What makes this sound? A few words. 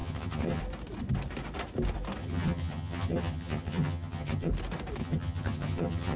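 windscreen wiper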